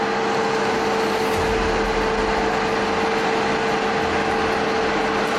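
Steady rushing noise with a constant machine hum, as of a fire engine running at the scene of a burning airliner.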